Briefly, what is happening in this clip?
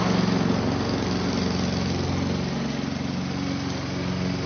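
Walk-behind gas lawn mower running steadily while cutting grass.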